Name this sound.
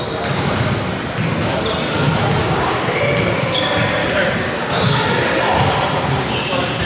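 buzzer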